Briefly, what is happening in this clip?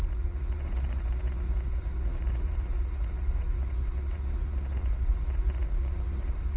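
Passenger train running, heard from inside the carriage: a steady low rumble with a constant hum over it.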